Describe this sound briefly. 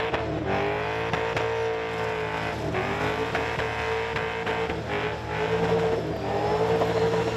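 Supercharged Holden Commodore doing a burnout: the engine is held at high revs, its pitch rising and falling over and over, while the spinning rear tyres squeal.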